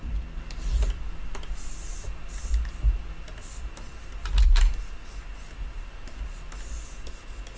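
Scattered clicks and taps of a computer keyboard and mouse in use, with the sharpest click about four and a half seconds in, over a low hum. A few brief, soft scratchy hisses come in between.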